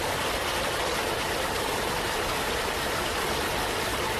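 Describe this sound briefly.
Steady rushing water, an even hiss that holds unchanged throughout.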